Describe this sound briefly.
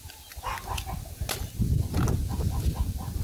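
Chickens clucking, with rustling and crackling of dry weeds and dead vines being pulled up and raked.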